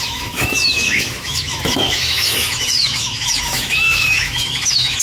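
Young hand-raised songbirds chirping: short, high, downward-slurred chirps about once or twice a second, with a couple of longer arched calls between them.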